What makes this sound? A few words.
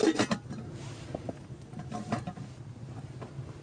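water pouring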